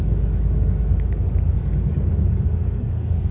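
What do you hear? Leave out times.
Steady low rumble of a bus driving at speed, engine and tyre noise heard from inside the cabin.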